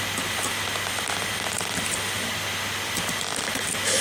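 A few faint computer keyboard keystrokes over near silence: two single clicks in the first two seconds, then a short run of keystrokes near the end.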